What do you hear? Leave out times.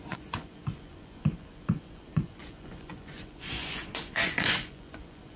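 A stamping platform being worked by hand: a few soft knocks and taps, a brief rustle.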